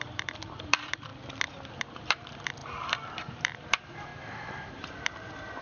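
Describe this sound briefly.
Scattered, irregular sharp clicks and crackles, with a few short faint calls in the background.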